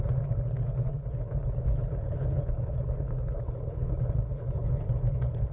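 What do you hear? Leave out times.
Onewheel electric board's tyre rolling over wooden pier planks, picked up by a camera mounted on the board: a steady low rumble.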